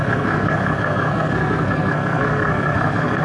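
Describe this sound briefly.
Mercedes-Benz W126 300SDL's OM603 three-litre six-cylinder turbodiesel idling steadily at the tailpipe, still warming up after a cold start at −2 °C.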